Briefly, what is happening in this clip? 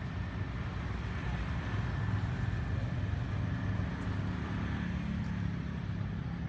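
Motor vehicle traffic passing.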